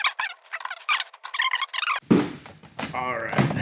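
Clear plastic bag crinkling and rustling in quick crackles as a CGC-graded comic slab is slid out of it. About two seconds in, a short fuller sound with a wavering pitch follows.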